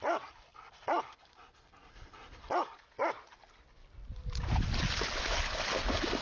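Alaskan Malamute giving four short barks in two pairs, each bark rising and falling in pitch. After the last one, wind buffets the microphone with a steady rumbling hiss.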